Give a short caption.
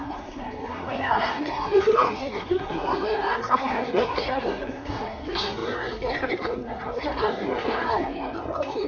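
A roomful of children chattering, many voices talking over one another at once in a steady babble.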